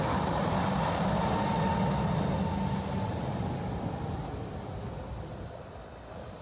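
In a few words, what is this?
jet engine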